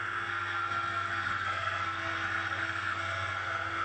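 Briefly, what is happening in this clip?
Small single-seat hovercraft's engine and thrust fan running hard as it skims over grass, a loud steady drone with a high whine on top.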